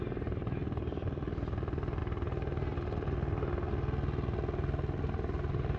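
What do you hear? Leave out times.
Airbus (Eurocopter) AS355 twin-turbine helicopter coming in to land: steady rotor beat with a thin turbine whine above it, growing gradually louder as it descends and passes close by.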